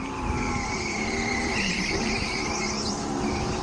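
A racing go-kart heard from its onboard camera while driving a lap: a steady motor whine over tyre noise and squeal, its pitch dipping briefly about halfway through.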